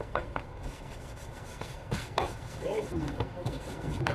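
Thin wooden rolling pin rolling out a ball of hotteok dough on a floured wooden board: a steady rubbing, broken by a few sharp knocks of wood on wood.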